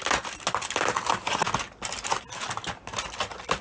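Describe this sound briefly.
Crinkling and rustling of a chocolate advent calendar's packaging close to the microphone, with irregular crackles and clicks as a chocolate is taken out.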